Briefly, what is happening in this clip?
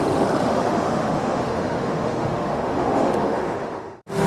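Steady noisy background ambience in two stretches.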